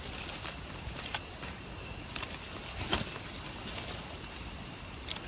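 Steady high-pitched chorus of forest insects. A few faint clicks and rustles come from a knife trimming mushroom stems among dry leaves.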